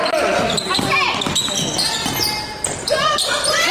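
Live sound of a basketball game in a gym: sneakers squeaking on the hardwood in short, sharp chirps, the ball thudding as it is dribbled, and players and coaches calling out.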